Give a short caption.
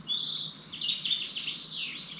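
Small songbirds calling: clusters of high chirps, short trills and quick sweeping notes.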